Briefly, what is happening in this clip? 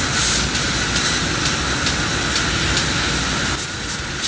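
2000 W fiber laser cutting stainless steel sheet: a steady hiss of gas jetting from the cutting head.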